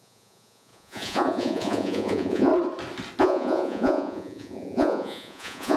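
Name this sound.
dog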